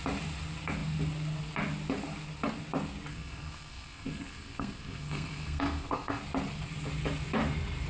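Wooden spatula stirring and scraping a tomato, green chilli and spice masala frying in ghee in a frying pan: a steady sizzle with irregular sharp knocks of the spatula against the pan. The spices are being fried (bhuna) until the masala is no longer raw.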